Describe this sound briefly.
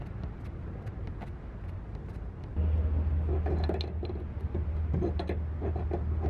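Small clicks and taps of brass gas-line fittings being handled and threaded together by hand.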